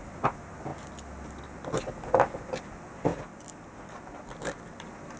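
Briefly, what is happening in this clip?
Handling of a stepper motor and its 3D-printed plastic mount on a plywood workbench: irregular light knocks and clicks as the parts are picked up, turned and set down.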